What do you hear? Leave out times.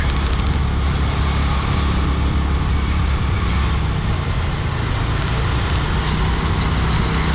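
Motorbike engine running steadily while riding, with busy road traffic around it.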